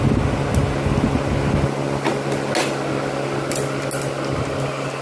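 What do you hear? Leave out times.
Steady mechanical hum throughout.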